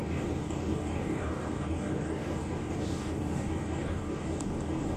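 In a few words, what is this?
traffic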